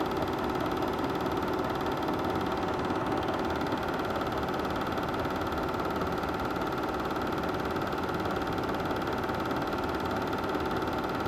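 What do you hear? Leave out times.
Super 8 film projector running steadily, its motor and film transport making a constant mechanical whir with a steady hum.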